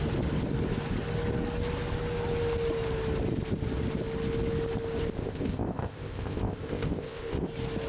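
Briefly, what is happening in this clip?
Small outboard motor on an inflatable dinghy running steadily at speed, a constant drone that wavers slightly in pitch, with wind buffeting the microphone in repeated gusts.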